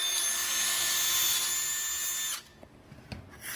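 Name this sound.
cordless drill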